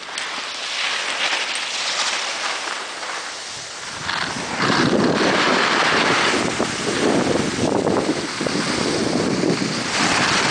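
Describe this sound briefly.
Wind buffeting the microphone of a camera carried by a moving skier, mixed with the hiss and scrape of skis on packed snow.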